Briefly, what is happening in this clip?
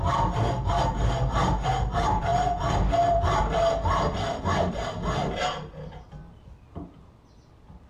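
Hand hacksaw cutting a welded steel footpeg bracket held in a bench vise, in quick, even back-and-forth strokes with a ringing tone from the metal under them.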